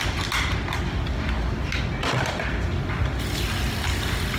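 Clicks and knocks of a small plastic bottle being handled, with a louder knock and short rattle about two seconds in, over a steady low hum.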